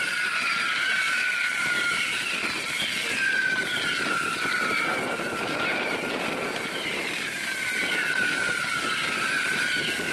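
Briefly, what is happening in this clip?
Whistling fireworks shrieking one after another, many overlapping whistles that each slide slowly down in pitch, over a low rumble of wind on the microphone.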